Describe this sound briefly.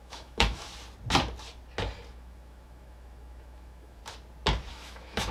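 A series of short knocks and bumps, about eight of them, irregularly spaced.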